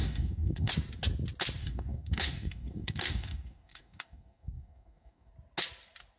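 Crosman P10 Phantom CO2-powered semi-automatic BB pistol firing a string of sharp pops, about one every three-quarters of a second for six shots, then a pause and two more. The pistol is cycling shot after shot without jamming.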